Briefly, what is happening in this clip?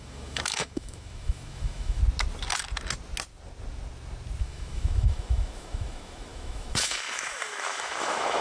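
Several short, sharp clicks and cracks from rifle gear.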